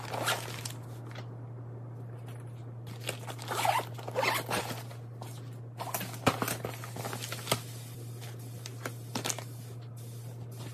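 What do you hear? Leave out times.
Zippers on insulated fabric lunch bags being run open and shut, with the bags' fabric rustling and short clicks as a container and a small plastic bottle are set inside. A steady low hum runs underneath.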